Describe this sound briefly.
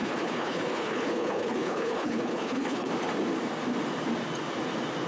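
Class 390 Pendolino electric train running past along a station platform: a steady rumble of wheels on rails with a steady tone underneath.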